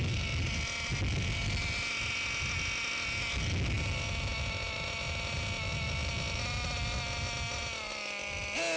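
The small gasoline engine of a Losi LST XXL-2 RC monster truck idling steadily while its bottom needle, which sets the idle, is turned in, with wind rumbling on the microphone. Near the end the sound shifts to a lower steady tone, then suddenly grows loud.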